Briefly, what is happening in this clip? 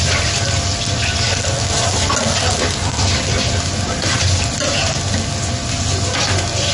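Potato patties sizzling as they shallow-fry in oil in a flat non-stick pan. A steel spatula scrapes and knocks against the pan several times as the finished patties are lifted out.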